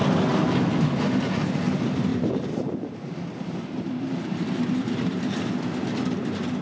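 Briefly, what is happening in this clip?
A DB Class 112 electric locomotive hauling double-deck coaches rolls along the platform, its running and rolling noise building to its loudest as it passes the microphone.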